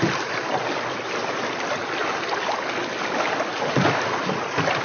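Steady wash of fast-flowing flood-swollen river water around a small boat's hull, with a few soft knocks about four seconds in.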